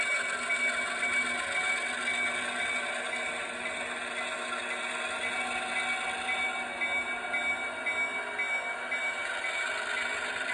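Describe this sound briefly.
Steady diesel switcher engine sound from an ESU LokSound decoder in an HO scale Athearn switcher, played through the model's small speaker as the locomotive creeps slowly along the track.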